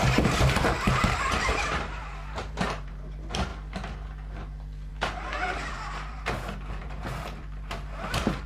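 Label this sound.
RC truck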